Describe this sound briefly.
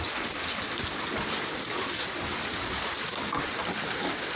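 Light rain pattering steadily.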